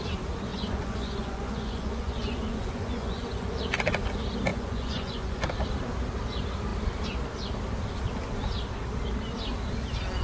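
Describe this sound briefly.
Honeybees buzzing at a Warré hive entrance as foragers fly in and out, with many short high chirps scattered through it and a couple of light knocks.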